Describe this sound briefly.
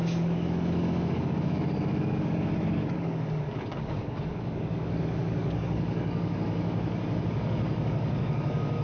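Tanker truck's diesel engine running steadily on the road.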